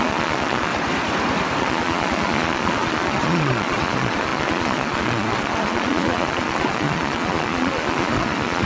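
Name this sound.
stream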